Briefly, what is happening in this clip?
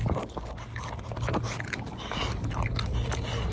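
Handling noise from a phone pressed and rubbed against a dog's fur: scattered scrapes and clicks.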